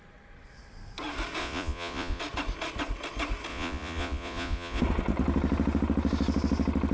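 Yamaha MT-03's 660 cc single-cylinder engine cranked on the electric starter for several seconds, catching about five seconds in and settling into a loud, even idle.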